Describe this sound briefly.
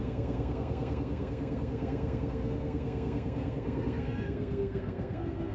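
A small wooden boat's engine running steadily while the boat is under way.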